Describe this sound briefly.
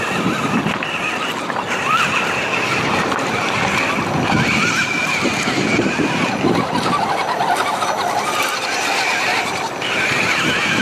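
Electric motor and gears of a radio-controlled rock crawler truck whining steadily as it drives over rocks in a shallow river, with water noise underneath.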